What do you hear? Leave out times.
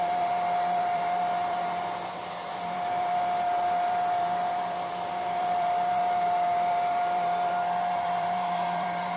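Handheld hair dryer running steadily: a rush of air with a constant high motor whine, the level swelling and dipping slightly as the dryer is moved about.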